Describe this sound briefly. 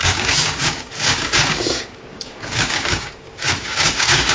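Onion being rubbed up and down a stainless steel box grater.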